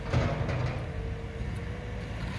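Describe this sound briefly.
Hyundai wheeled excavator working: its diesel engine runs steadily while the arm swings and digs. A few sharp knocks and clanks of the bucket and soil stand out.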